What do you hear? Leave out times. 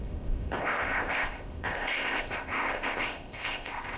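Small metal manicure tools clinking and rattling as they are handled on a table and fitted into a case.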